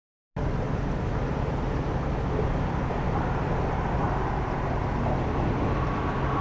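Silence for under a second, then a steady low background noise of the outdoors that sets in abruptly and holds even, with no distinct events.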